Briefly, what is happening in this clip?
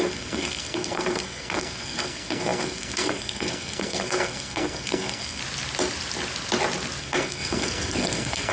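Garlic and onion sizzling as they sauté in hot oil in a wok, with a spatula scraping and clicking against the pan in irregular strokes as they are stirred.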